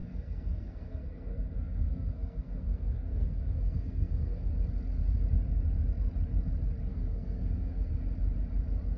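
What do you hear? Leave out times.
Engine of a large boat-launching forklift running steadily, a low rumble with a faint steady hum over it.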